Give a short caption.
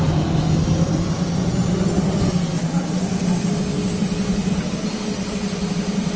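Log truck's hydraulic knuckle-boom loader working while it unloads logs: the engine runs steadily under load, with hydraulic whine rising and falling in pitch as the boom and grapple move. A few short knocks come from the logs being dropped onto the pile.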